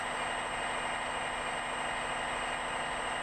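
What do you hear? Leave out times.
Hydraulic pump of a radio-controlled scale excavator running, a steady high whine that holds the same pitch as the excavator digs.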